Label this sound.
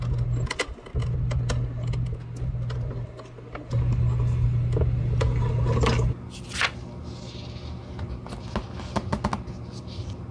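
cutting machine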